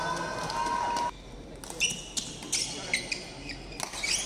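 Badminton doubles rally: sharp racket strikes on the shuttlecock and short squeaks of shoes on the wooden court. In the first second or so a steady held tone sounds, then cuts off abruptly.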